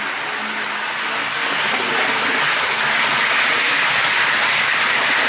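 Hornby OO gauge Class 373 Eurostar model train running round the layout: a steady whirring rush of motor and wheels on the rails that grows gradually louder.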